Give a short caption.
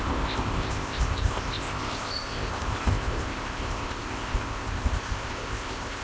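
Shallow river rapids running over rocks, a steady rush of moving water.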